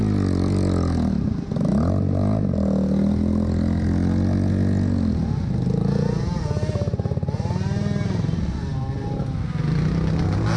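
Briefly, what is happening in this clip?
Dirt bike engine running under its rider on a muddy trail, revving up and down as the throttle is worked.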